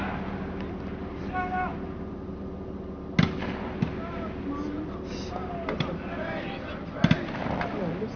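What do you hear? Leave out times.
Rifle fire on a shooting range: a dozen or so sharp shots at irregular intervals, some close together, over a steady low hum.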